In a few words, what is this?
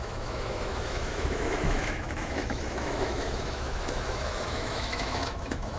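model train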